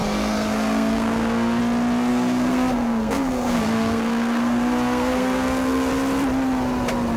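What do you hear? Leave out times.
Honda K20 inline-four in a Lotus Elise, heard from inside the cabin under hard driving on track.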